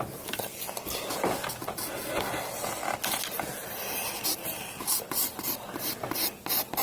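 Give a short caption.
Pencil scratching on paper in quick repeated strokes, heard close up, coming in runs with short pauses between them.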